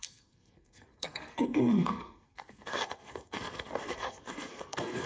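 Jar of gritty glitter effect paste being scraped and its lid screwed shut, a scratchy grinding with small clicks through the second half. About one and a half seconds in, a short loud sound that falls in pitch.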